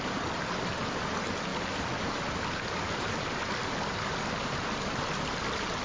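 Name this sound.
stream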